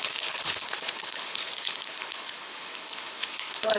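Thin plastic zip bag of capacitors crinkling as it is handled, with dense crackling in the first second or so that thins out to a few scattered crackles and a quiet stretch.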